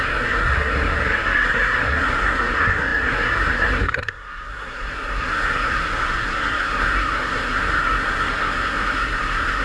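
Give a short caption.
Derbi Senda Xtreme 50's small two-stroke single-cylinder engine running at a steady high buzz while riding, with wind noise on the microphone.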